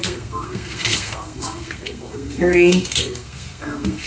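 Light clicks and rustling as dressmaking shears are picked up and handled over folded sheer fabric. A woman's voice sounds briefly, without clear words, right at the start and again about three seconds in.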